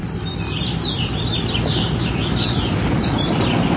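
Birds chirping in many quick, short calls that slide up and down in pitch, over a steady low hum that slowly grows louder.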